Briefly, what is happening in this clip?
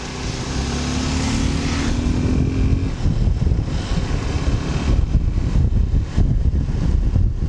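Suzuki Gixxer 250's single-cylinder engine running as the motorcycle rides at about 30 km/h, with wind rumbling on the microphone.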